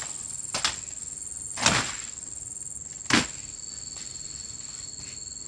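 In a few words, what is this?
machete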